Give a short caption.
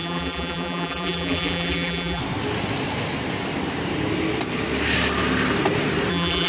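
Busy city street traffic, a steady hum of motorbikes and autorickshaws passing.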